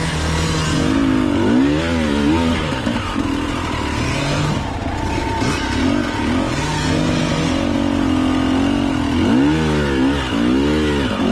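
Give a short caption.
Enduro motorcycle engine revving up and dropping back over and over.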